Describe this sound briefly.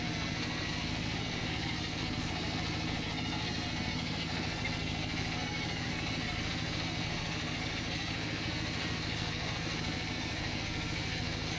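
Sawmill band saw running steadily as its blade rips lengthwise through a pine log, a continuous machine drone with cutting noise.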